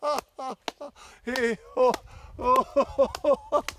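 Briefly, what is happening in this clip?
Hand clapping mixed with short chanted 'ha' and 'ho' syllables, the clapping-and-chanting warm-up of laughter yoga.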